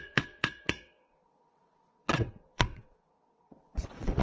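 A spoon clinking against a mug or cup: four quick ringing taps, then two more a little over a second later. Handling noise starts near the end.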